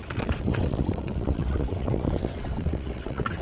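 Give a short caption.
Spinning reel being cranked, its gears giving a fast, even clicking, with wind rumbling on the microphone.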